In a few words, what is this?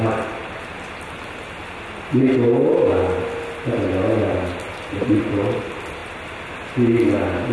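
male voice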